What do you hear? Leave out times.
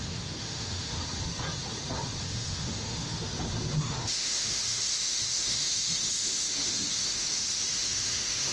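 Small steam tank locomotive on the move, heard from its front end: steady running noise with scattered clicks from the rails.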